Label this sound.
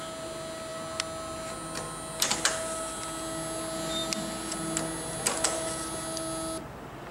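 lock motor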